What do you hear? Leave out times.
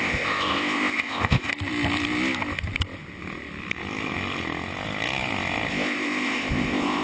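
Motocross bike's engine under hard riding, revving up and falling back over and over as the throttle is worked and gears change through the corners.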